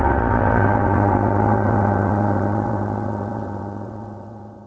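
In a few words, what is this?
band chord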